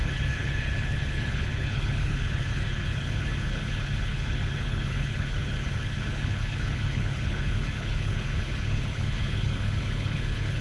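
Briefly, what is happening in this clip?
Helicopter in flight heard from inside the cabin: a steady drone of rotor and engine with a thin, steady high whine above it.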